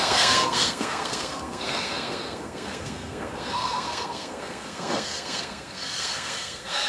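A person breathing hard, harsh heavy breaths coming about once every second and a half.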